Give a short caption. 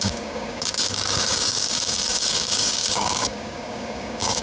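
Stick (arc) welding on thin steel pipe: the flux-coated electrode's arc crackling and sputtering.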